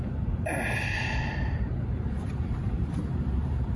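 A man's sigh of effort a little over half a second in, lasting about a second and a half, over a steady low background rumble.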